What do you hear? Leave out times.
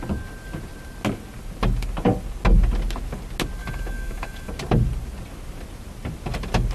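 Rain striking the roof and windshield of a parked car, heard from inside the cabin.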